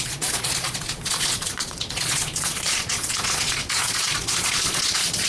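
Candy wrapper crinkling and crackling in irregular bursts as fingers work at opening it, growing louder near the end; the wrapper is hard to get open.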